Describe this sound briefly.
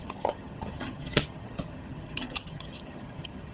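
Small pink plastic toy accessories being handled and set down on a table: faint, scattered light clicks and taps.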